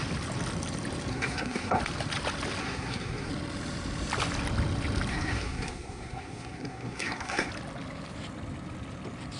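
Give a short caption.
Water splashing and slapping as a hooked striped bass thrashes at the surface beside a boat, with a few sharp clicks and knocks.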